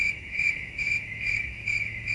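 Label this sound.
cricket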